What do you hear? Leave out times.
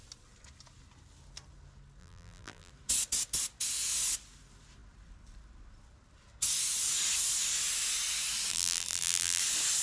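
Compressed-air spray gun spraying clear coat: a few short spurts of hiss.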